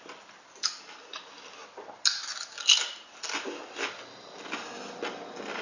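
Close-up crunching and chewing of a fried tortilla chip: a few sharp, sudden crunches, the loudest cluster a little past the middle, with softer chewing between.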